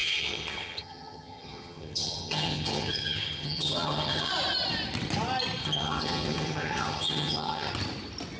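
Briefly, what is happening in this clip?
Gym basketball play.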